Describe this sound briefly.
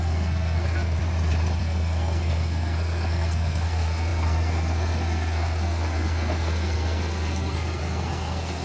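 Heavy diesel engine of earthmoving machinery running steadily.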